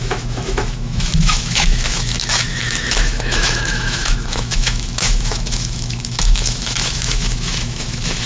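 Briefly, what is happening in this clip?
Hands opening a cardboard card box and unwrapping bubble wrap from a graded card slab: irregular plastic crinkling and crackling with scattered taps and knocks.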